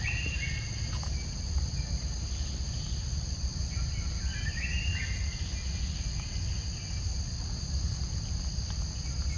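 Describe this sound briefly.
Forest ambience: a steady high-pitched insect drone.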